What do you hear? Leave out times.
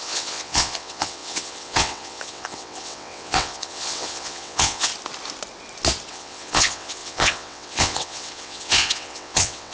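ParangXL parang chopping into a standing tree trunk about 12 cm thick.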